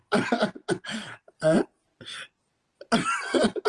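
A man's voice in a run of short, breathy bursts, some carrying a pitched vocal sound, with a longer burst about three seconds in.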